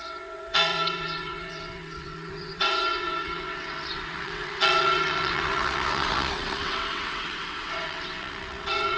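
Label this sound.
church bell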